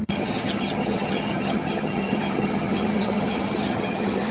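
Ultrasonic dental scaler running on a dog's teeth: a steady, high-pitched hiss with a thin high whine, starting suddenly a fraction of a second in.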